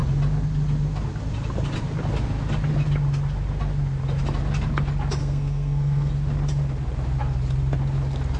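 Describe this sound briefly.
A Jeep's engine running at low revs while it drives an off-road trail, with scattered clicks and knocks over the steady drone.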